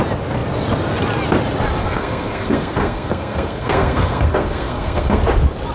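Aerial firework shells bursting in an irregular run of booms and cracks, roughly one every half second, the sharpest crack about three and a half seconds in, over a steady low rumble.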